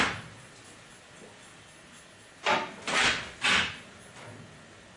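Four short clattering knocks, one about the start and three in quick succession about three seconds in: the Jeep CJ5 body tub on its wheeled steel cart and the hardtop hanging from a chain fall being shifted into place.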